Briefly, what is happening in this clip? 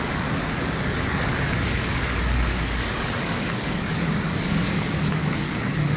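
Steady hum of city road traffic with motorcycle and car engines.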